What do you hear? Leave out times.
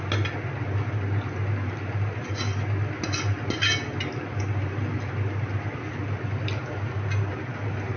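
Soaked rice swept by hand off a metal bowl into a metal pot of broth: scattered clinks and scrapes of the bowl against the pot.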